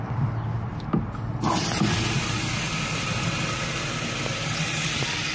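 Water from a garden hose spray nozzle running into a plastic bucket, filling it. The flow is quieter at first, then about one and a half seconds in it opens up into a steady hiss.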